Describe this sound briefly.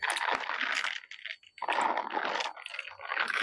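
Wet banana leaf rustling and crinkling as it is handled and rubbed by hand, in three long crackly bursts.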